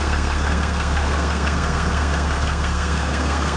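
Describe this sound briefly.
Boat engine idling steadily, a constant low hum.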